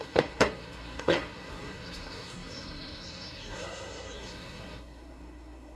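A lighter flicked three times in quick succession to light a small pipe, then birds chirping outside a window over a steady low room hum. The sound drops to quieter room tone about five seconds in.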